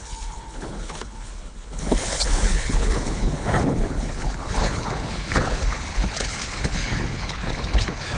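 Wind buffeting the microphone and water rushing and splashing around a windsurf board, growing louder about one and a half seconds in.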